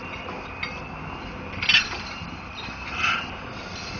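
Barge-mounted crane working: a low engine rumble under a faint whine that slowly rises in pitch, with two short metallic squeals or clanks, the louder about two seconds in and another about a second and a half later.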